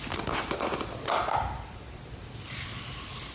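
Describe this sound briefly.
Small plastic jar of foam beads handled and its lid taken off, with a string of light clicks and crackles.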